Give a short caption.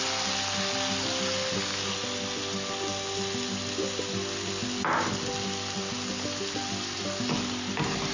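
Chicken strips sizzling in a stone-coated wok with freshly added soy sauce.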